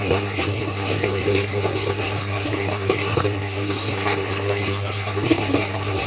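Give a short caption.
Waterfall: steady rushing and splashing of falling water, full of small droplet splashes, with a steady low hum underneath.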